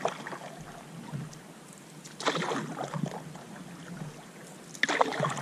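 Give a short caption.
Canoe paddle strokes on calm water.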